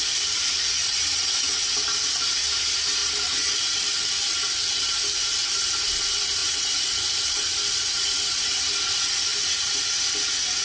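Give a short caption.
Running water, a steady even hiss.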